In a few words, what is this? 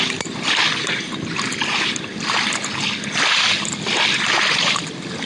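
aluminium can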